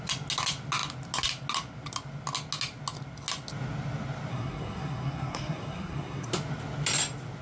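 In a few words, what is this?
kitchen utensils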